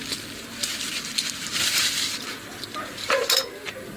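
Hands packing grease into a truck wheel-hub bearing: soft, irregular scraping and crackling handling sounds, with a short cluster of sharp clicks about three seconds in.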